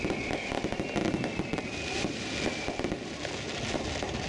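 Aerial fireworks going off: a rapid, irregular string of sharp pops and crackles, with a thin whistle sliding slowly down in pitch that fades out about three seconds in.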